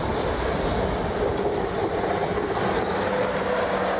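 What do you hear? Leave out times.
Class 444 Desiro electric multiple units running through the station, a steady rolling rumble with wheels clattering over pointwork.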